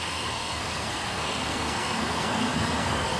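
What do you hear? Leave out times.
Compressed air hissing steadily through a tire chuck on the valve stem as a freshly plugged car tire is inflated to pressure.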